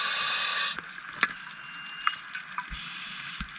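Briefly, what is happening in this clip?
Underwater ambience heard through a camera housing: a steady faint crackle with scattered sharp clicks.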